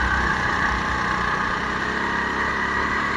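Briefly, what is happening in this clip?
Go-kart motor running at racing speed, its pitch rising and falling as the kart brakes and accelerates through the corners of the track.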